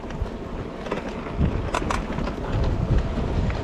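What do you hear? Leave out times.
Mountain bike rolling over a rough grassy trail, heard from a handlebar-mounted camera.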